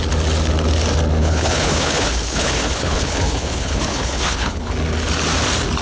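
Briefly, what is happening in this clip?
TRX-4-clone RC crawler driving through dry fallen leaves.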